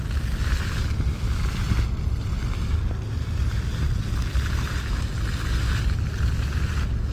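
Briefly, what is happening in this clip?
Fountain water spraying and splashing down, a steady hiss.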